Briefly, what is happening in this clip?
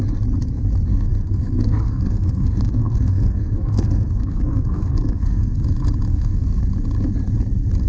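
Wind rumbling steadily on the microphone of a bike-mounted camera as a cyclocross bike is ridden over dirt and grass. Tyre noise runs underneath, with a few light knocks and rattles from the rough ground.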